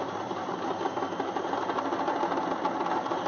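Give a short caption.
Parai frame drums beaten with sticks in a fast, unbroken roll of dense, even strokes.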